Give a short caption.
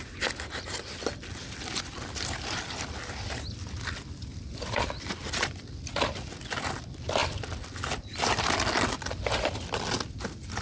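Crisp napa cabbage leaves being snapped and torn off the head by hand.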